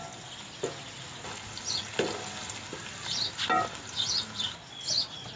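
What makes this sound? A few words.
mortar and pestle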